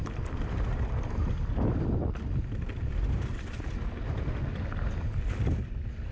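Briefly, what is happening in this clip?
Wind buffeting the microphone while a Canyon Spectral 29 mountain bike rolls along a trail: a steady rumble from the tyres, with sharp clicks and rattles from the bike over rough ground and a few louder surges.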